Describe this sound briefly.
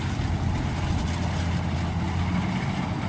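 Kubota rice combine harvester running steadily as it cuts and threshes rice: a constant low engine hum with a wide, even hiss over it.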